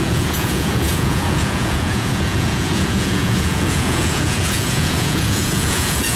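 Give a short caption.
Loaded covered hopper cars of a freight grain train rolling past: a steady rumble of steel wheels on the rails.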